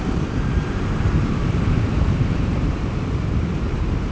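Steady wind rush and tyre noise from a Zero DSR electric motorcycle travelling at road speed, with no combustion engine note.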